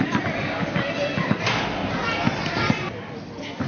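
Basketballs being dribbled on a hard gym floor: several balls bouncing at once in irregular, overlapping thuds, ringing in a large hall, under children's and adults' chatter.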